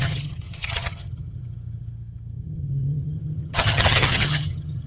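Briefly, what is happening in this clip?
A car's engine running at low revs, rising and falling slightly, as its tyre rolls over and crushes a plastic toy vehicle, with repeated sharp cracks and snaps of the plastic breaking.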